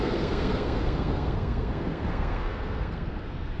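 Steady wash of sea surf on a shingle beach, with a low wind rumble on the microphone.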